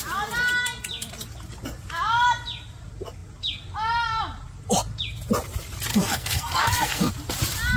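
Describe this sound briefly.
A boy calling out with a hand cupped to his mouth: several short, high-pitched, wavering calls that rise and fall.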